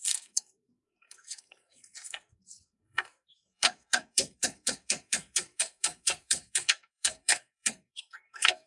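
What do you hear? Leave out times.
A hammer tapping quickly on a steel pin punch to drive the pad retaining pin out of a Hellcat's six-piston front brake caliper.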